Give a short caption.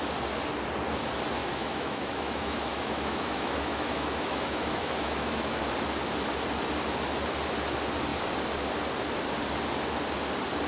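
Gravity-feed paint spray gun hissing steadily as it sprays a coat of clear, pigment-free base coat.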